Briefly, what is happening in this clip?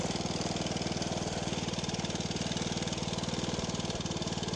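Small petrol engine of a 7.5 in gauge ride-on locomotive with a slip-belt drive, running steadily with an even pulsing beat while the locomotive travels.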